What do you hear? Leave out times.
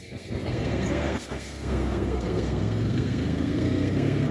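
Wind buffeting the microphone over the running engine of a Bajaj Pulsar NS160 motorcycle, with a heavy truck close ahead.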